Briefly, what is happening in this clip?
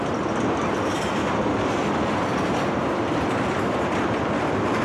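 Freight train of tank cars rolling past close by, a steady, loud rumble and clatter of steel wheels on rail.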